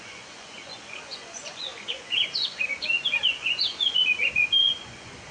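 A small songbird singing a fast run of short, high chirps and whistled notes, starting about a second in and lasting about three and a half seconds.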